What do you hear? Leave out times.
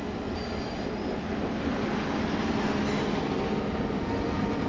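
Electric double-deck passenger trains rolling slowly through a station: a steady rumble of wheels on rail with a low electric hum and thin, high wheel squeals now and then.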